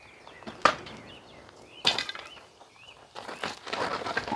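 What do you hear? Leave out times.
Pieces of wood set down on a wooden chopping stump.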